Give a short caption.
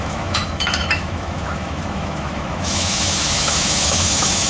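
Frying in a stainless steel wok, with a wooden spatula knocking and scraping against the metal.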